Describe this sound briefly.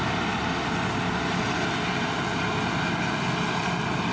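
New Holland TX65 Plus combine harvester at work harvesting barley: its engine and threshing machinery running with a steady drone and whir.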